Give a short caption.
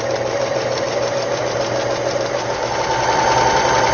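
Electric domestic sewing machine running steadily, stitching a slight zigzag through layered ribbons and fabric.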